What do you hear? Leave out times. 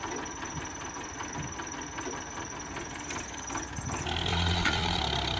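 Tractor engine running steadily and loud while a front loader tips a bucket of soil into a trolley.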